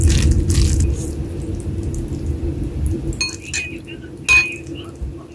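Metal chopsticks and spoon stirring thick noodles in a ceramic bowl: a faint soft stirring, with a few light clinks of metal on the bowl around three and a half seconds in and one sharper, ringing clink shortly after.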